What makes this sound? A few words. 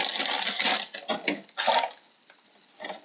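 plastic bag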